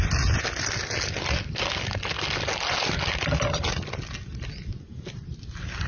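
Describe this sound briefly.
Plastic instant-noodle packets and seasoning sachets crinkling and tearing as they are handled, opened and squeezed out, with many small sharp crackles.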